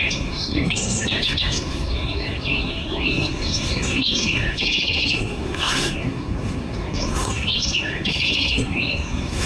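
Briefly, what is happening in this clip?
Small birds chirping and singing throughout.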